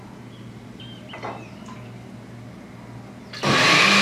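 A few light clinks of a spoon on a bowl, then a small kitchen blender switches on near the end and runs with a steady whine, puréeing boiled potatoes with water for the soup, before stopping abruptly.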